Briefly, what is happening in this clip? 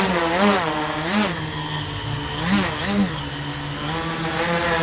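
Tricopter's three 2216 900 kV brushless motors spinning 8x4.5 carbon-fibre propellers in a hover, a steady buzz whose pitch swings up and down with throttle corrections.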